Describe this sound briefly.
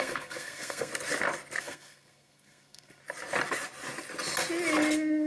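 Shopping and gift bags rustling and crinkling in repeated bursts as items are pulled out and handled.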